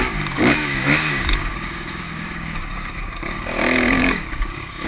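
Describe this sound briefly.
2010 Honda CRF250R's four-stroke single-cylinder engine under riding load, revving up and backing off again and again, its pitch climbing and falling with each pull.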